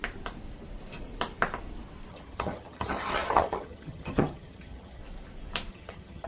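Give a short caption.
Curry leaves and dried red chillies frying in hot oil in a small tempering pan: scattered sharp crackles and pops.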